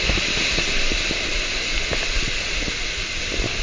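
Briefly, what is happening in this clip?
Wind buffeting the microphone, with many small thumps, over the steady wash of sea waves breaking on rocks.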